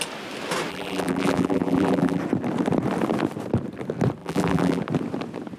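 Raindrops starting to patter on a tarp awning overhead: dense, irregular taps that thicken about half a second in and thin out near the end.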